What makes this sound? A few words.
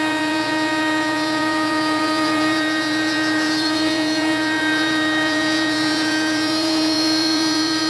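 router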